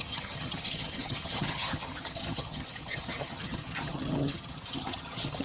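Several Syrian hamsters scrambling over one another on newspaper and cardboard: their claws scratch and patter, the paper rustles, and small irregular clicks come thick and fast.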